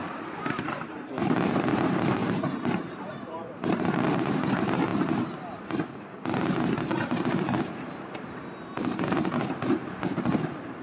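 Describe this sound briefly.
Aerial fireworks display: a rapid, near-continuous barrage of shell bursts and crackling, coming in clusters with short lulls between them.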